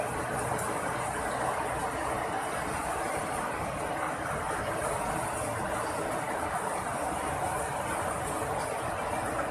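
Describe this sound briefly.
Steady rush of a shallow river running over rocks and small rapids, with a faint high insect buzz above it.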